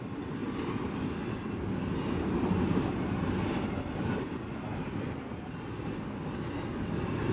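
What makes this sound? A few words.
freight train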